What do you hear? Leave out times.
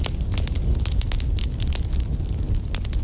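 Wood bonfire crackling: many sharp, irregular pops and snaps over a low, steady rumble.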